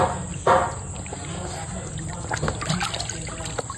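Water sloshing and trickling in a plastic kiddie pool as two dogs wade and move about in it, with small splashes throughout. Two short vocal sounds come in the first second.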